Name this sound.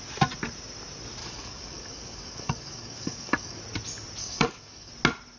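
wood chopping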